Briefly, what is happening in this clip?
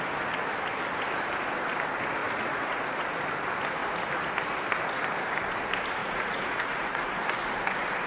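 A concert audience applauding steadily.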